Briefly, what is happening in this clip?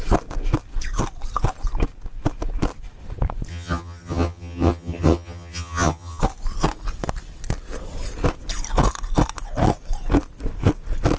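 Thin sheet ice being bitten and chewed close to a lapel microphone: a dense run of crisp, irregular crunches and crackles.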